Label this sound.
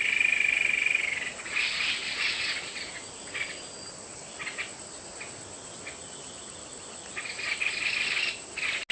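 babbler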